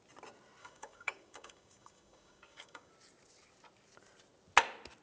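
Light metallic clicks and scrapes of drum-style parking brake shoes and their adjuster being worked into place on a rear hub, ending in one sharp metallic snap near the end as a part seats.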